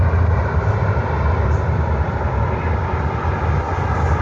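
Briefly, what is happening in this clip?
Wind buffeting the phone's microphone: a continuous, gusting low rumble with a steady rushing hiss over it.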